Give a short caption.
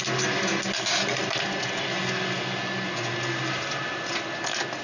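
Handling sounds of foam core pieces, a steel ruler and a pen on a cutting mat: scratching, light taps and scattered clicks, with a few sharper knocks.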